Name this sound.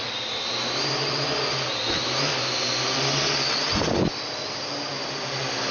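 quadcopter drone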